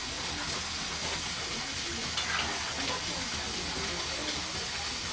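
A steady hissing noise, with faint voices in the background.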